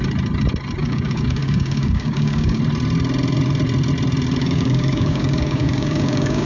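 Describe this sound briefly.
Small outboard motor on an inflatable boat running at low throttle.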